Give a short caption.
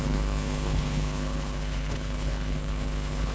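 Steady electrical mains hum, a low 50 Hz drone with a buzz above it, running unchanged and covering everything else. A few faint knocks come through it.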